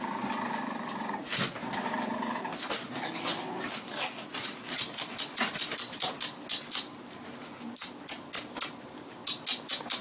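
Boston Terrier puppies playing: a low growling for the first few seconds, then a run of short, sharp yaps, two or three a second, the loudest about eight seconds in.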